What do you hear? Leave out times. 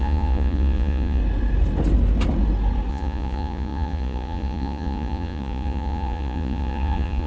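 SRT high-speed train running at speed, heard from inside the passenger car: a steady low rumble with a faint steady whine.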